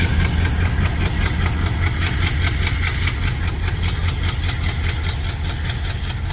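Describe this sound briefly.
WDM-3A diesel-electric locomotive's ALCO 16-cylinder turbocharged engine pulling a departing express, a deep rhythmic throb that fades as the locomotive moves away. The passing coaches follow with rolling rumble and occasional wheel knocks.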